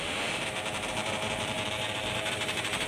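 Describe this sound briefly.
Small motorcycle engine running.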